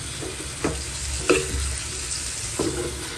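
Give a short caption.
Chopped cabbage being stirred into soaked chana dal frying in oil in a hot kadai: a steady sizzle.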